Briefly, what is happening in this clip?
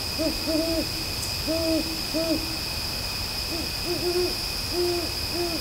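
Owl hooting in several short runs of two or three low hoots over a steady high trill of crickets.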